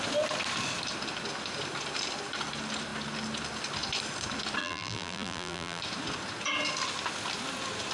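A large roof fire crackling faintly, heard at a distance: scattered crackles and clicks over a steady hiss.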